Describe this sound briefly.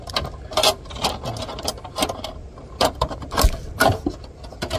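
Irregular metallic clicks and taps as a lint screen is pressed back into the opening of a sheet-metal roof dryer vent hood, where it is held by compression.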